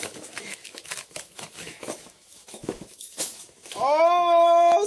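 Packaging being torn and crinkled as a small box is forced open, a quick run of rustling and ripping for about four seconds. Then a loud, long vocal cry held about a second, followed by a shorter one.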